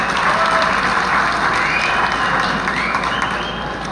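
Audience applauding, the clapping slowly dying away.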